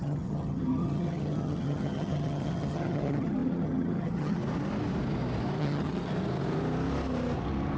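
Drag-racing car engine at full throttle accelerating down the strip, its note climbing in pitch, dropping back about three and a half seconds in, then climbing again.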